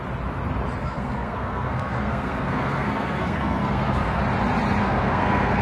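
Steady low outdoor background rumble, with no distinct calls or knocks standing out.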